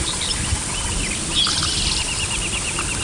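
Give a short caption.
Outdoor bird calls.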